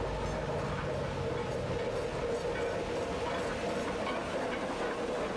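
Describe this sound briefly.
GE 44-ton diesel switcher locomotive running close by as it moves past.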